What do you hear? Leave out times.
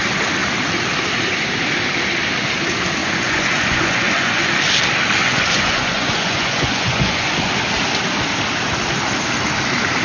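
Small mountain stream running steadily, water trickling and splashing between rocks in little cascades.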